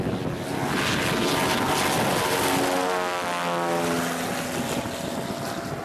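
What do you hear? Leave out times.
Cessna 180 taking off, its six-cylinder Continental O-470 engine and seaplane propeller at takeoff power. It grows louder as the plane comes past, and the pitch drops as it goes by and fades away.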